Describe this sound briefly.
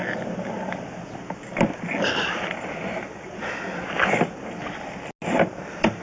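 Drain inspection camera being pushed along a drain pipe on its rod: irregular knocks and scraping.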